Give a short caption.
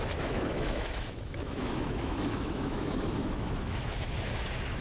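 Wind buffeting the microphone in a steady low rumble.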